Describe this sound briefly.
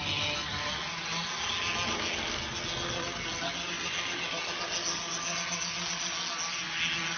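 N scale Arnold 4-6-2 Pacific model steam locomotive running around the track: its small electric motor and gears whir steadily, swelling louder at times as it passes close.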